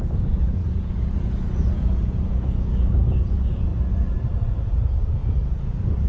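Steady low rumble of wind buffeting the microphone, mixed with road noise from a slow-moving vehicle.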